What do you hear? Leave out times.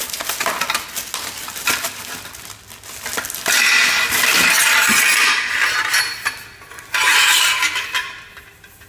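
Bubble wrap and plastic packing rustling and crinkling as metal exhaust header pipes are unwrapped and handled.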